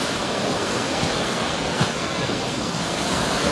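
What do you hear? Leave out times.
Sea surf washing onto a shingle beach, a steady rush, with wind buffeting the microphone.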